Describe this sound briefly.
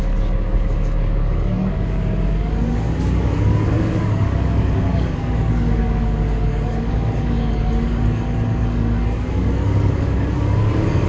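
Cummins ISL diesel engine and ZF automatic transmission of a 2008 NovaBus LFS city bus, heard from inside the passenger cabin while driving. The engine note rises and falls repeatedly with speed, over a steady low road rumble.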